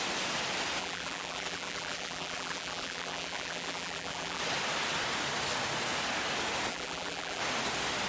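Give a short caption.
Rain falling steadily on an umbrella held overhead, an even unbroken hiss, with traffic on the wet road mixed in.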